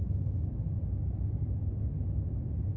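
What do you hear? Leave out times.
Steady low rumble of an Airbus A350-900 cabin in the climb, its Rolls-Royce Trent XWB engines and the rushing air heard through the fuselage.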